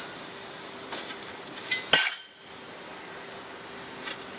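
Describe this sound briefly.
CNC laser tube cutter working on rectangular steel tubing.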